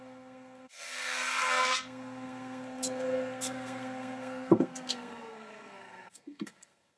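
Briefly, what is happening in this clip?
Benchtop jointer running with a steady motor hum while the edge of a rough barn-wood board is passed over the cutterhead to flatten it for gluing.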